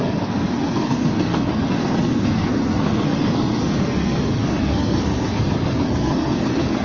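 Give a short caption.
Freight cars of a long mixed freight train (covered hoppers, a lumber-laden centerbeam flatcar, tank cars) rolling past close by: a steady, loud rumble and clatter of steel wheels on the rails.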